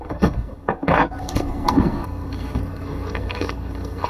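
A few light clicks and knocks, the loudest about a second in, as a ceramic plate and a handheld camera are handled at a desk, then a faint steady hum.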